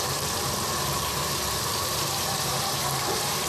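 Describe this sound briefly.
Ring doughnuts frying in a pan of oil over low heat, with a steady sizzle.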